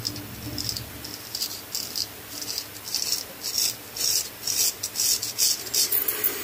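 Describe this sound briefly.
Gold Dollar 66 straight razor scraping through stubble and lather on the neck in many short, faint strokes.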